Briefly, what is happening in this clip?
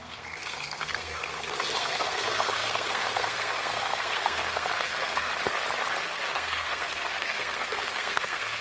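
A whole chicken goes into hot oil in a large aluminium wok.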